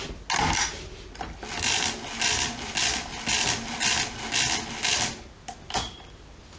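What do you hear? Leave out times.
Schubert DRV mechanical calculator being hand-cranked.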